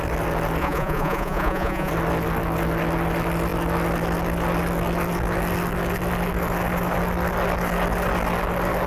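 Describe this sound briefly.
Motorcycle engine holding a steady cruise under heavy wind and road rush, heard from the rider's position on the moving bike.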